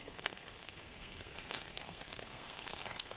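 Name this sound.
leaf litter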